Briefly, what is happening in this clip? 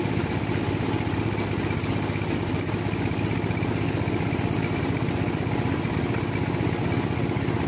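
Large HDF band sawmill running as its blade saws lengthwise through a big log, a steady machine noise that stays unchanged throughout.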